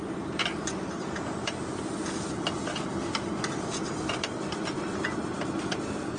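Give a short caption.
Hand tools clicking and tapping on metal parts, many short sharp knocks scattered throughout, over a steady engine-like hum.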